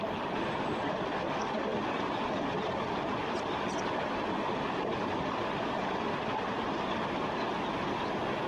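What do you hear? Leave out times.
Forest stream running steadily, an even rush of flowing water with brief louder splashes here and there.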